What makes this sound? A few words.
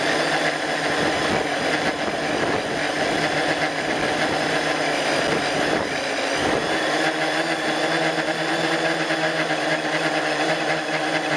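drone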